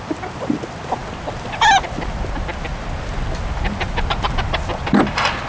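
Chickens clucking, with one short falling call about one and a half seconds in and a sharp knock near the end.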